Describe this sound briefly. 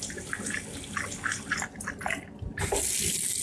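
Water running from a Hyco push-button tap into a small ceramic sink and splashing over hands being washed.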